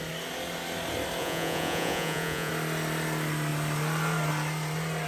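An off-road 4x4's engine held at high, steady revs as it climbs a muddy slope under load, having just found grip. It grows louder toward about four and a half seconds in.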